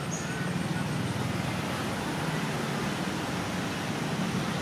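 Steady background noise: a low rumble with a hiss over it, and a brief high chirp about a third of a second in.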